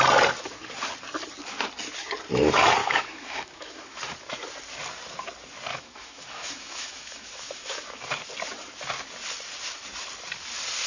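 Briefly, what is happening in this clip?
Horses in a pasture.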